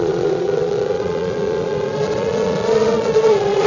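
Quadcopter's electric motors and propellers whining, heard from the onboard camera: several close tones that waver in pitch as the throttle changes. It grows louder about three seconds in, with a brief rush of air noise near the end.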